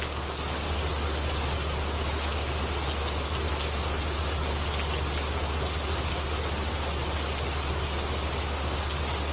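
Steady rain falling, an even patter of drops, with a low steady rumble underneath that swells slightly about half a second in.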